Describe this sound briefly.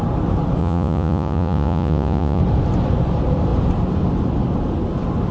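Steady low rumble of tyre, engine and wind noise inside a car cruising at freeway speed.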